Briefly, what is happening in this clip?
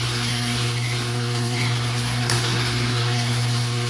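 Electric garage door opener raising a sectional garage door, its motor giving a steady hum as the door rolls up its tracks.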